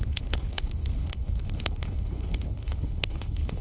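Fire burning, a steady low rumble with many irregular sharp crackles.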